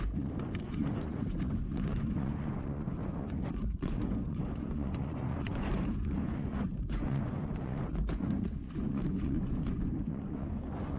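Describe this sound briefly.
Mountain bike (Calibre Bossnut V2) heard from a handlebar-mounted action camera.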